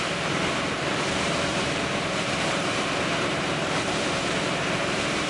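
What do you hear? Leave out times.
Chocolate production line machinery running with a steady, even rushing noise.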